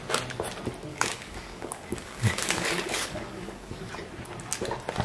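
A person chewing a bite of kebab close to the microphone: irregular soft clicks and wet smacks of the mouth, with no words.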